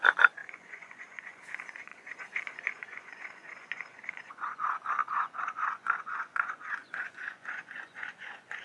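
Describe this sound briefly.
Stone on antler: quick back-and-forth scraping strokes of a stone flake shaping a piece of antler, a dry rasping rub.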